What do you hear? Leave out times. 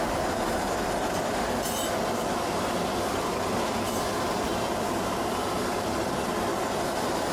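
Butane gas torch flame hissing steadily as it sears sea urchins in a wire grill basket.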